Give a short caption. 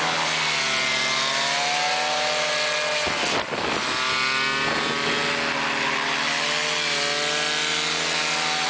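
Paramotor engine and caged propeller on a ski trike running loud, its pitch falling and rising several times as the throttle is eased and opened.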